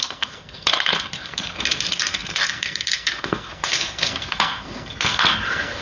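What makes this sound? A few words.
impact wrench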